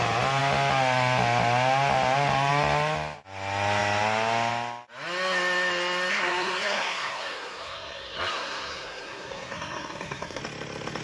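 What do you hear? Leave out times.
Two-stroke gas chainsaws, a yellow McCulloch among them, running at high revs and cutting through log rounds in a string of short clips.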